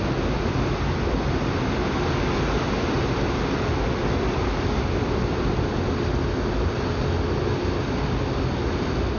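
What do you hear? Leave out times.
Car ferry's engines and propellers running steadily as it pulls away from the dock: a continuous deep rumble with a steady hum over churning propeller wash.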